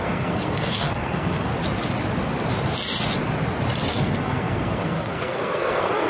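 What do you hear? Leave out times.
Knife cutting the backstrap from a feral hog's carcass: faint wet slicing, with four short swishes of the blade through flesh and hide.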